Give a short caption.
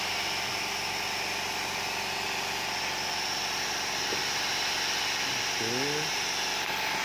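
60-watt CO2 laser cutter cutting plywood: a steady hiss of compressor-fed air blowing through the cutting head, over the hum of the machine's motors.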